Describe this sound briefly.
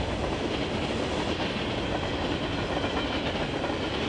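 A freight train of empty covered grain hopper cars rolling past, with steady wheel and rail noise and a clickety-clack of wheels over the rail joints.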